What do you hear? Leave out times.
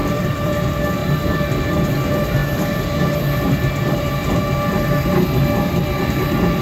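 Electric monorail train running, heard from inside the car: a steady rumble with a constant whine over it.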